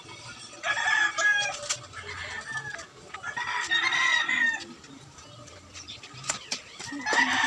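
Chickens calling faintly: three separate pitched calls, each about a second long, a little over half a second in, about three and a half seconds in, and near the end.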